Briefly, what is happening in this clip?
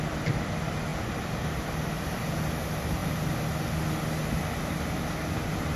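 Sternwheel riverboat under way: a steady low engine drone mixed with the rushing of its paddlewheel churning the water.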